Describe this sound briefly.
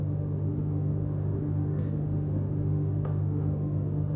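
Steady low electrical or appliance hum filling the room.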